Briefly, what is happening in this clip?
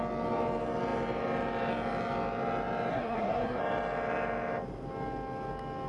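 Tugboat horns.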